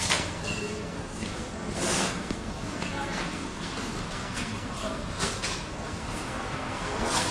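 Supermarket ambience: a steady low hum with faint, indistinct voices of other shoppers and a few scattered clicks and clatters.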